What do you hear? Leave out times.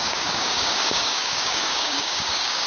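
Steady hiss of skis gliding over snow while being towed, with a few faint knocks.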